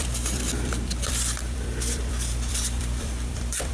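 A paper tag strip being folded by hand along its lines: faint paper creasing and handling with a few soft ticks, the loudest near the end, over a low steady hum.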